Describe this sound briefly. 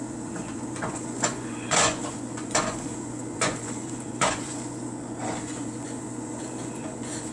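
A spatula scraping and knocking against a nonstick frying pan while scrambling eggs.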